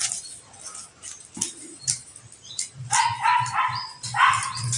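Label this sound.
paper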